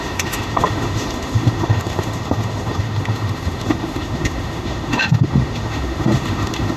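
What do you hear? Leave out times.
Chicken curry sauce simmering in a frying pan, a steady bubbling with scattered sharp pops and clicks.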